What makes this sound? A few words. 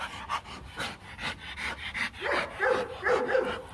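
dog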